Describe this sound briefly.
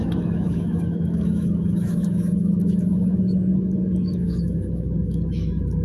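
Passenger-cabin sound of a LiAZ 5292.67 compressed-natural-gas city bus on the move.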